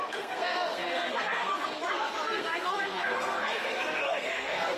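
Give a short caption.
Several people talking at once: a steady, overlapping chatter of voices in which no single word stands out.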